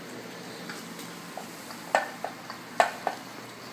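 Bengal kittens eating wet food from bowls: a handful of short, wet chewing and lapping clicks, several in quick pairs about two and three seconds in.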